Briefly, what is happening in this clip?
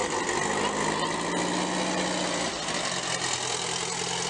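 Volkswagen Beetle's air-cooled flat-four engine running after sitting unused for a while.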